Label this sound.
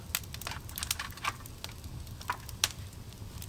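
clicks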